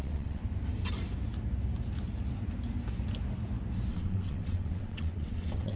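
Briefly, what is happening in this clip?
Scattered scrapes and clicks of a styrofoam takeout clamshell being handled while food is eaten from it, over a steady low rumble in a car's cabin.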